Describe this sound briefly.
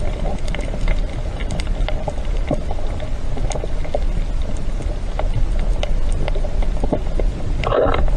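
Underwater ambience heard through a camera housing: a faint steady hiss with scattered sharp clicks and crackles throughout.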